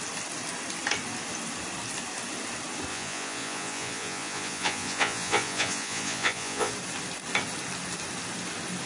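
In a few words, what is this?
frying onions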